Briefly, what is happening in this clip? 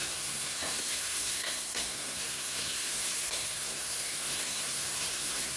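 Freshly added chopped tomatoes and onions sizzling in butter and oil in a metal wok, with a metal spoon scraping and clinking against the wok as they are stirred. The clinks come irregularly over a steady sizzle.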